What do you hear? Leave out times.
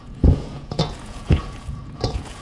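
Light, irregular taps and squishes of hands handling sticky panettone dough in its mould.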